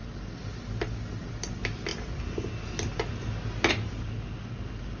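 Light, irregular clicks and taps from a plastic toy rolling pin and fingers handling Play-Doh on a plastic tabletop, the sharpest about four seconds in, over a faint steady low hum.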